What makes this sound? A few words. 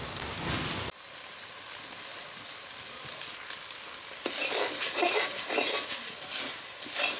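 spoon stirring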